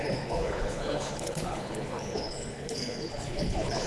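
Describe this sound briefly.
A basketball being dribbled on a hardwood gym floor, with short high squeaks and the murmur of voices in the gym around it.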